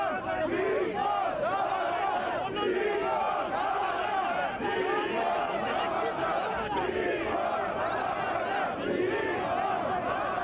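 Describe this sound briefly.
A crowd of protesters and police shouting over one another during a scuffle. It is a dense, unbroken din of raised voices with no single voice standing out.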